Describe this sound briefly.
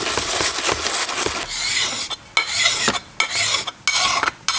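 Hands-on work on bicycle crankset parts.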